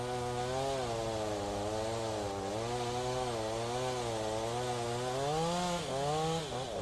Unnamed Road, Toulouse, France - winter chainsaw
chainsaw in the park in winter
Captation ZOOM H6